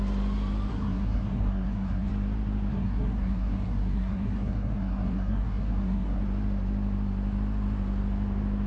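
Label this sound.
motorcycle engine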